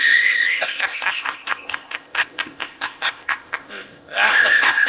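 A man's loud, hearty laughter from a meme clip. It opens with a high, wavering drawn-out cry, breaks into a rapid run of short 'ha' bursts about five a second, and rises into another high cry near the end.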